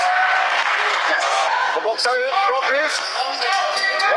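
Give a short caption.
Basketball game play on a hardwood court: a ball dribbling, sneakers squeaking in short chirps, and players and spectators shouting, echoing in a large sports hall.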